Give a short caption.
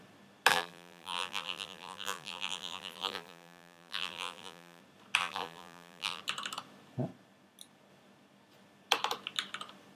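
Typing on a computer keyboard.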